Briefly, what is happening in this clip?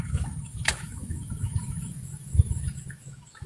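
A lure cast on a Shimano SLX DC baitcasting reel.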